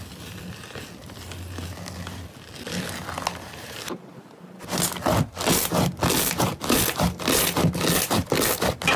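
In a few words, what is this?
slime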